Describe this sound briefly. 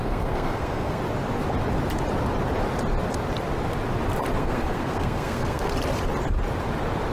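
Steady rush of river current, with a few short splashes from a hooked spring chinook salmon thrashing at the surface while it is played from the bank.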